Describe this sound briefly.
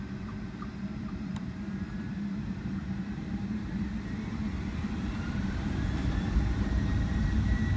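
Pratt & Whitney turbofan engines of a Boeing 757-200, heard inside the cabin beside the wing, spooling up for takeoff. A whine rises in pitch over a growing low rumble.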